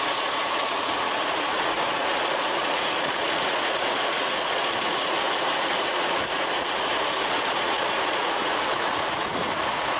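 Diesel engine of a 2004 Sterling LT9500 plow truck idling steadily.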